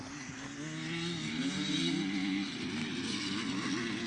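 Motocross dirt bikes revving on the track, their engine note rising and falling with the throttle and growing louder from about a second in.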